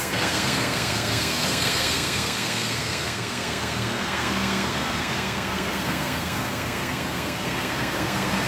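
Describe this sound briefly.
Street traffic: a steady rumble of vehicle engines.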